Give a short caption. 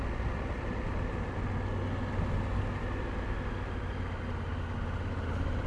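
Honda Africa Twin's parallel-twin engine running steadily under way, with a low drone mixed with wind rush over a helmet-mounted microphone.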